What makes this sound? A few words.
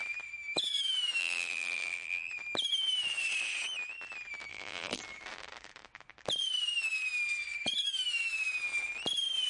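fireworks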